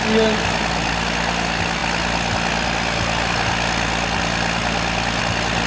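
John Deere farm tractor's diesel engine running steadily under heavy load as it drags a tractor-pulling brake sled.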